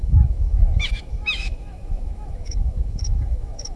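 Frogs calling in chorus from a pond, many short repeating calls running on steadily. About a second in, two louder falling calls half a second apart stand out, and a faint high tick repeats less than twice a second in the second half.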